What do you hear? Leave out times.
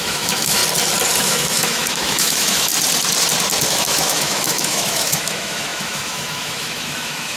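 G scale model trains running on a track loop: a steady whir.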